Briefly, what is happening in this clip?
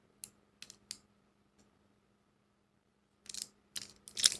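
Plastic wrapping crinkling and light clicks as a handbag is handled.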